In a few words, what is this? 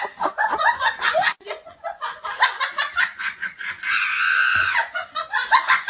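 laughter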